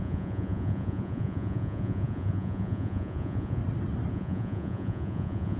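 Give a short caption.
Steady rushing cabin noise of an Airbus A380 in flight, airflow and engine noise heard inside the passenger cabin, deep and even with no change.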